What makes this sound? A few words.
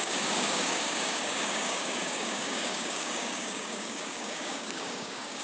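ocean waves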